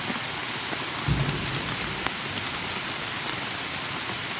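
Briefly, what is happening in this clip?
Steady rain falling, an even hiss with scattered drip ticks.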